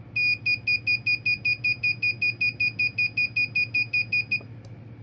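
Buzzer driven by a 555 timer circuit beeping rapidly and evenly, about five high-pitched beeps a second, then cutting off suddenly, followed by a single click.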